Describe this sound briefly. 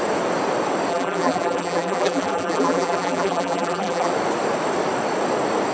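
Steady rushing outdoor background noise with no distinct events, over a faint steady high-pitched whine.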